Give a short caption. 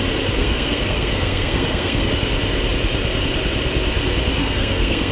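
Steady low background rumble.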